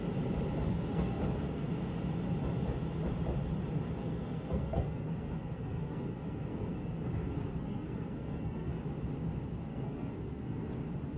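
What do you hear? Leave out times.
Taiwan Railways EMU900 electric commuter train (set EMU916) pulling out of an underground station platform and accelerating away. The wheels rumble on the rails under an electric motor whine whose tones rise in pitch as it gathers speed.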